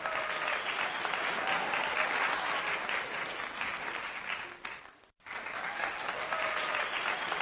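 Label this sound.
applause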